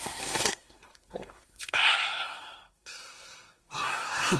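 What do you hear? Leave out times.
Close-miked mukbang eating sounds.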